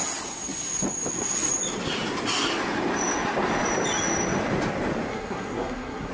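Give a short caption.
A single-car diesel railcar pulling into a station and coming to a stop. It grows louder as it draws near and passes close by, with a rumble and a few wheel clacks, and thin high-pitched squeals come and go as it slows.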